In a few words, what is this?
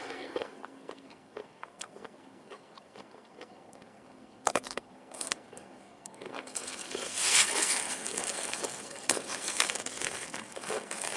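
leaves rustling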